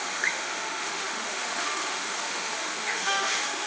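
Steady background noise of a busy dining room, with faint voices of other diners mixed in.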